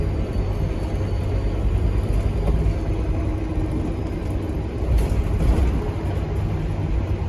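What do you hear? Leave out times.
Interior sound of a Scania K230UB bus under way: its engine and ZF Ecomat automatic drivetrain give a steady low rumble mixed with road noise. The uploader describes the bus as having some kind of turbo leak.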